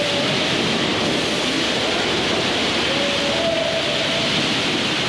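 High-pressure water spraying from pressure-washer wands onto a truck's open engine bay and bodywork: a loud, steady rushing hiss.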